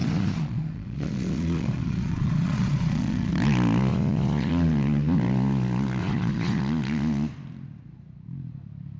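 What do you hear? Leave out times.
Husqvarna FC 450 factory motocross bike's single-cylinder four-stroke engine being ridden hard, the revs rising and falling with each throttle opening.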